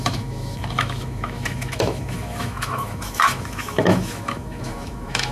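Light clicks and knocks of a screwdriver and a small motor being handled in a plywood boat hull, over a steady low hum; the two loudest knocks come about three and a half and four seconds in.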